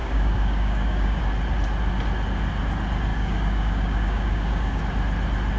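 Class 222 Meridian diesel multiple unit's engines running at the platform, a steady low drone.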